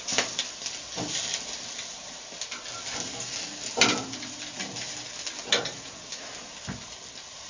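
Ribs sizzling on a wire grate over hot charcoal, with fat dripping into the embers, and metal tongs clicking and scraping on the grate every second or two as the pieces are moved.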